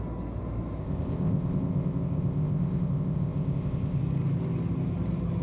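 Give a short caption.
Hitachi Sumitomo crane's diesel engine running under load while working a grab bucket for dredging, its pitch rising and falling as the operator works the hoist.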